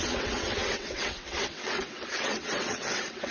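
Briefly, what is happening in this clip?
Hand scrubbing.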